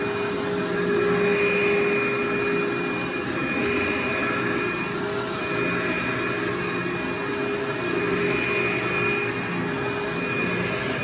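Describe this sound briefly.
Upright vacuum cleaner running with a steady motor whine as it is pushed back and forth over carpet.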